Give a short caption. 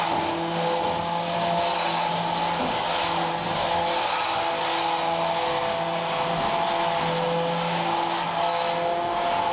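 Electric motors of 3 lb combat robots whining, the pitch sweeping up and down as they speed up and slow down.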